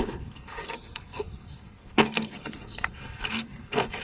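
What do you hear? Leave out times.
Several short scrapes and crackles of a cut plastic bottle, used as a seedling cover, rubbing against dry garden soil.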